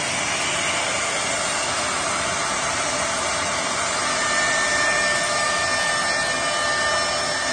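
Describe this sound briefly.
Philicam four-spindle CNC router running.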